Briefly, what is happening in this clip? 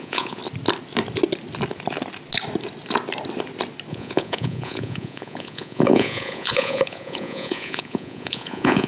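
Close-miked chewing of a mouthful of white clay paste: wet mouth sounds with irregular crunching and crackling bites.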